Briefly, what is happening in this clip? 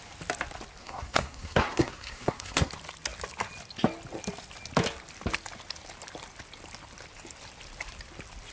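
Raw goat legs being handled and rubbed with turmeric paste by hand: irregular wet slaps and thuds of hands and meat.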